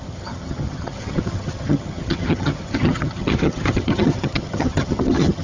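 Irregular small clicks and rustles of hands handling a bottom fishing line on a plastic winder board, pulling the worm off the hook; the clicks come thicker after about one and a half seconds in, over a low steady rumble.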